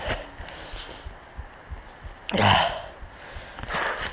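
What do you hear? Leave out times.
Footsteps of a runner on forest floor and undergrowth, with heavy breathing and the rustle of vegetation brushing past, heard from a head-mounted camera.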